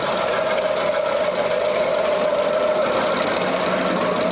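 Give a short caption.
Diesel locomotive engine running with a steady tone, growing steadily louder as it draws closer.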